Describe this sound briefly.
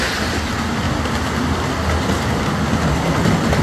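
OO gauge model trains running on a layout: a steady whir of small electric motors and wheels rolling along the track.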